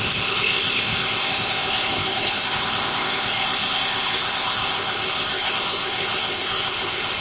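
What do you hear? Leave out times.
2008 Mazak Quick Turn Nexus 250-II MSY CNC lathe running at about a thousand RPM: a steady motor whine and hum.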